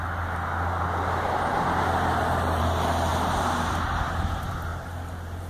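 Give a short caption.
A road vehicle passing by.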